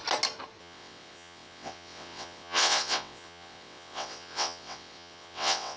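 Small metal parts and hand tools being handled, in four short clusters of light metallic clicks and rattles about a second or two apart.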